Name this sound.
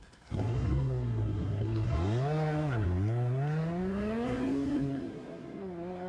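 car engine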